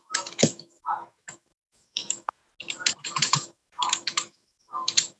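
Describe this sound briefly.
Typing on a computer keyboard: irregular runs of keystroke clicks with short silent gaps between them.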